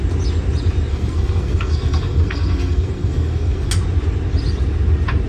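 A steady low rumble with a few light metallic clicks, the sharpest about three and a half seconds in, as washers and bolts are handled and fitted on a steel mower deck.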